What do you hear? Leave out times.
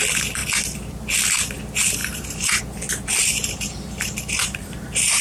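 Straight carving knife slicing thin shavings off the outside of a wooden spoon bowl to cut facets: a dozen or so short, crisp cuts at an irregular pace.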